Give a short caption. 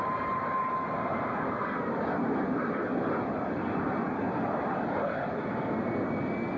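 Jet engines of a Boeing 747-300 running loud on the runway: a steady roar.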